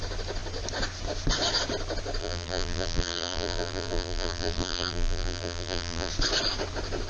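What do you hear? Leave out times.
Steel nib of a HongDian 525 fountain pen scratching across notebook paper in quick cursive strokes, an irregular run of short scratches. The pen writes wet, with no skips.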